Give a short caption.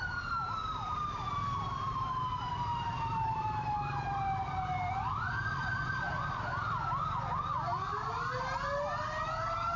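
Motorcade escort sirens approaching over steady motorbike traffic.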